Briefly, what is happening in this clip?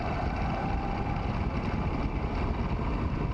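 Go-kart engine running hard, heard from on board the kart as it laps the track.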